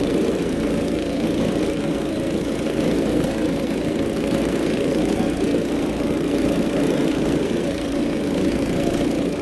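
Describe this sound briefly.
Power ice auger at work.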